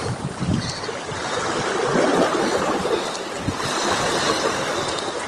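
Small waves lapping and washing against shoreline rocks, swelling and easing unevenly.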